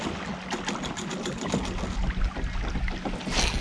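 Water lapping lightly against an inflatable boat's hull, with scattered small clicks and knocks and a short hiss about three and a half seconds in.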